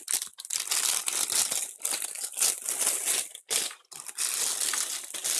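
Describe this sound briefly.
Clear plastic packaging bag crinkling as a hand works a microfiber duster out of it, with a few short breaks.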